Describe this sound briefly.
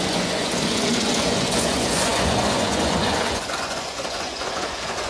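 Aster JNR C57 live-steam model steam locomotive and its coaches running along the track, with a steady rolling sound of wheels on rail.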